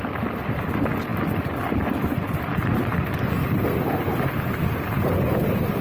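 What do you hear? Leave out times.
Wind buffeting a camera microphone behind a furry wind muff, mixed with bicycle tyres rolling over a dirt and gravel track: a steady low noise with scattered small clicks from the gravel.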